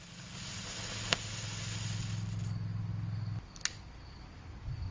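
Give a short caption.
Consumer ground fountain fireworks spraying sparks with a steady hiss, broken by several sharp single pops.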